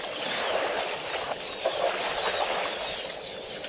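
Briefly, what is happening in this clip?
Wild birds calling at an African waterhole: doves cooing over and over, mixed with many short, high chirps from small songbirds.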